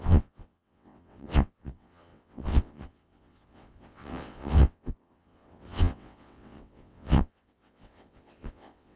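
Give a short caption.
Hatchet chopping into a tree.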